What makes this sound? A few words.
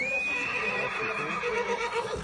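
horse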